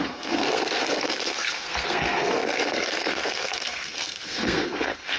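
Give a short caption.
A brittle, crumbly material being crushed and crumbled in a dense, continuous run of crunching and crackling, broken by a few short pauses.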